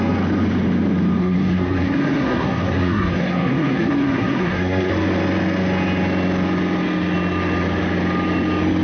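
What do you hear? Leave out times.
2005 John Deere 110 tractor loader backhoe's 43 hp diesel engine running steadily while the hydrostatic-drive machine is driven around.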